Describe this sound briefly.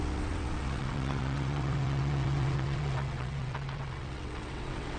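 VW Golf R's turbocharged four-cylinder engine running just after being started, idling as the car reverses slowly out of a garage, its note shifting slightly as it moves.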